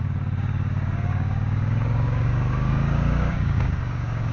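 Triumph Bonneville T120's 1200 cc parallel-twin engine and exhaust under acceleration, rising steadily in pitch for about three and a half seconds. Then it drops briefly with a click as the rider shifts up a gear, and it pulls on steadily.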